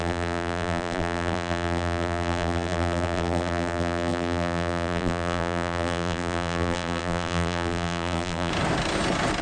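Vehicle engine and tyre noise heard from inside the cab while driving slowly on a wet road: a steady low rumble with a faint whine that slowly drops in pitch, and a few small clicks.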